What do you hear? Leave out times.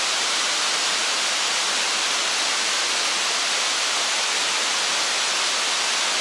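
Fukuroda Falls, a broad tiered waterfall, rushing steadily with a dense, even hiss of falling water.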